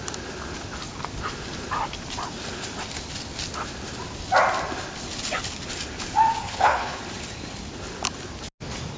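Wirehaired Pointing Griffon puppies giving short yips and whines a few times, about two, five and seven seconds in, with scattered light clicks between.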